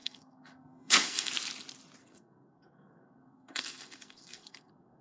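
Two short bursts of crackling noise, a louder one lasting about a second starting about half a second in and a shorter one near three and a half seconds in, over a faint steady hum.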